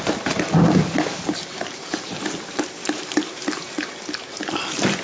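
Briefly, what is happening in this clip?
A mother dog licking and mouthing her newborn puppy: a run of wet licks, smacks and small clicks.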